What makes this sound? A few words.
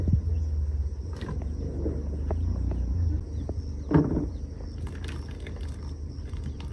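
machete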